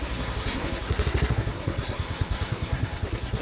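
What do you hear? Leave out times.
Royal Enfield motorcycle's single-cylinder engine running at low road speed with a steady rapid beat.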